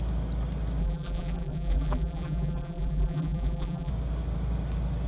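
Steady low hum inside a parked car, with faint clicks and mouth sounds of someone chewing a bite of fried pastry.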